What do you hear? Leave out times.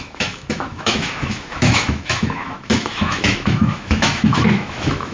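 A dog making short whimpers and other play noises in quick, irregular bursts while it is being handled, with rustling and light knocks of fur and clothing.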